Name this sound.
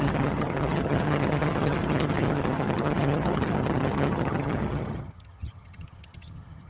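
wind noise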